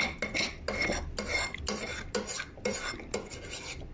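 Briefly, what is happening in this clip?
Close-miked eating utensil clicking and scraping against a dish in quick, dense runs of ticks.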